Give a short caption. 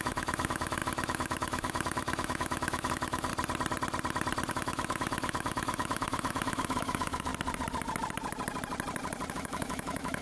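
RETROL HM01 four-stroke model engine running at a fast, even beat.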